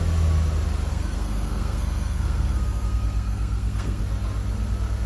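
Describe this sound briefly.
Mk1 Volkswagen Golf GTI engine running with a steady low drone.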